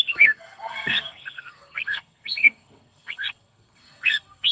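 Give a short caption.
Red-whiskered bulbul singing: short, quick phrases of notes, one after another with brief pauses between them.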